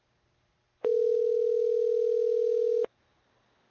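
Telephone ringback tone over the phone line: one steady ring tone lasting about two seconds while the called number rings.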